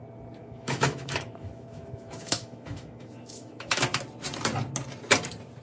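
Sharp metal clicks and light clacks from aluminium mesh grease filters being handled and latched into the underside of a stainless steel range hood. The clicks come singly and in quick pairs, scattered over several seconds.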